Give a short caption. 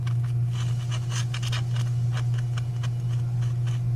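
Small scratches and ticks of metal tweezers working at the rear camera lens cover of a Samsung Galaxy S7.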